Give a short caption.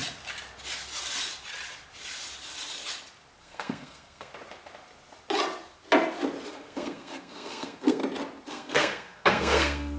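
Repeated filing strokes of a hand tool on a thin cedar strip, shaping it to fit a gap in the kayak hull's planking.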